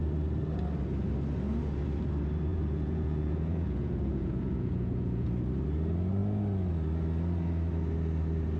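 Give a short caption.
Engine of a small open-wheel dirt race car, heard from a camera on the car.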